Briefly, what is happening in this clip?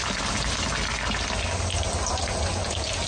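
Shrimp-and-pork balls wrapped in strips of spring-roll wrapper deep-frying in hot oil, nearly cooked through: a steady sizzle full of small pops and crackles.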